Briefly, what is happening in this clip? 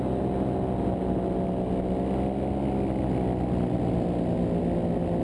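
Paramotor trike engine and propeller running, the pitch drifting gently up and down with the throttle.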